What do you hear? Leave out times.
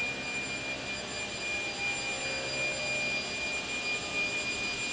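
Sliding table saw running.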